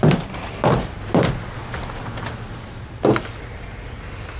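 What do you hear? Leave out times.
A string of separate knocks and thuds.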